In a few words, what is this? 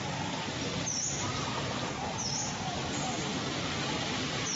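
bird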